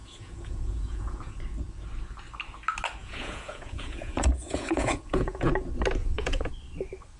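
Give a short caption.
Close handling noise with a low rubbing rumble.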